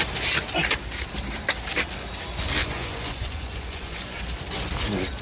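Outdoor ambience: a steady low rumble with scattered faint clicks and rustles, and a few brief faint pitched sounds near the start.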